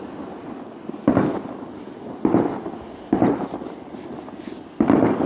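Fireworks going off: four bangs about a second or so apart, each a quick cluster of two or three sharp cracks followed by a short rolling echo, the last near the end the loudest.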